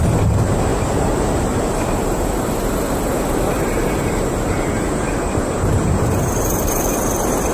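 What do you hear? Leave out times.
Night ambience of steady cricket chirring, with a soft, uneven low rumble underneath.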